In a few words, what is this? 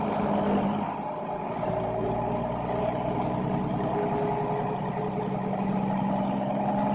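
tractor engine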